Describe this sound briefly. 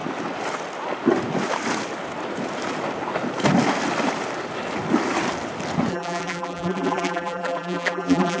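Hot spring water boiling and splashing in a steaming pool, with wind gusting on the microphone.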